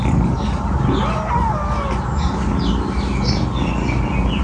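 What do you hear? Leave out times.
Young Ragdoll kittens mewing and making short high chirps, over a steady low hum.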